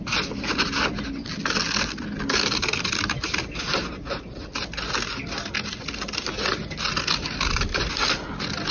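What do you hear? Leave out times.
Scissors cutting through two layers of folded paper, a faint, irregular run of snips with the rustle of the paper being turned.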